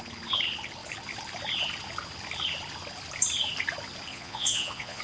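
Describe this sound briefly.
Woodland ambience: a steady high whine of cicadas.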